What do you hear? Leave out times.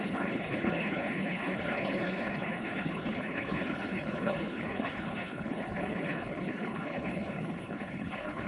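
Distant freight train hauled by two electric locomotives running along the line.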